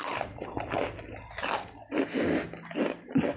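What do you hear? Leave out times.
Close-miked eating: crunchy bites and chewing, irregular and continuous.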